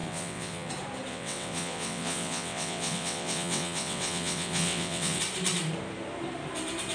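Handheld flour sifter being worked to sift flour, clicking and rattling at about five clicks a second. It pauses briefly near the end, then starts again.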